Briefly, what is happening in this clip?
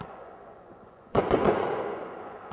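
Dominator "Iron Gorilla" firework going off.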